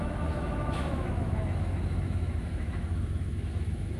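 Large spindle veneer peeling lathe running: a steady low machine hum with a whine that fades out about two seconds in, and a single sharp click about a second in.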